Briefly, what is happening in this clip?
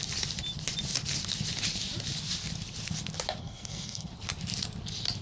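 Disposable gloves being pulled on over the hands, the thin rubber stretching, rustling and snapping in scattered sharp clicks.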